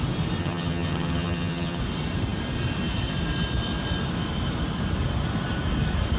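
Steady, even hum of distant city traffic, with faint thin high tones above it.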